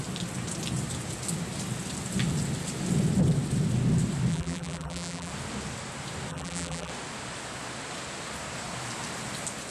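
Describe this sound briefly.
Heavy rain mixed with hail pouring down: a steady hiss with scattered sharp ticks.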